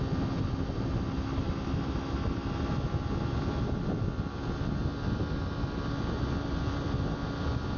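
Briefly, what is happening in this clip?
Yamaha FZ 2.0's single-cylinder engine running steadily at cruising speed under way, with heavy wind rush over the microphone. The engine holds a steady pitch.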